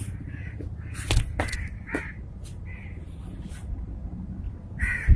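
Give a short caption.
Crows cawing faintly: a string of short calls.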